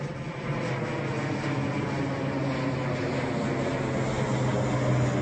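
An airplane's engines running with a steady low drone that grows gradually louder as the aircraft comes closer.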